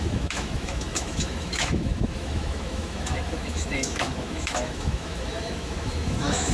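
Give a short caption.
Steady low machinery hum with scattered clicks and knocks of hand work on a metal machine, and a voice now and then.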